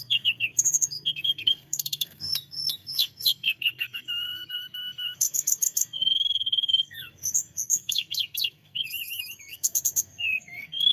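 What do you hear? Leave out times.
A caged hill blue flycatcher singing vigorously in a fast, varied stream of whistled slurs, chirps and trills, broken by short rattling buzzes.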